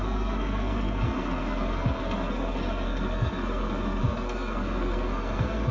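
Hand-held gas torch running steadily with a continuous rushing noise over a low hum, broken by a few faint short knocks.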